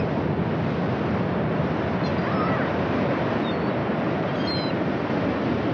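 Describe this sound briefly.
Steady wash of ocean surf breaking, with a few brief high chirps from small birds.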